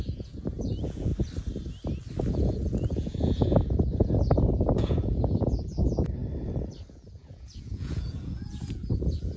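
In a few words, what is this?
wind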